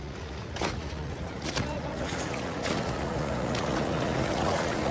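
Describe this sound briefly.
Sounds of a boat on the water.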